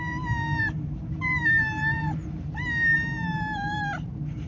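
Domestic cat meowing three times: long, drawn-out meows held at a fairly even pitch, each dropping slightly as it ends, the last the longest.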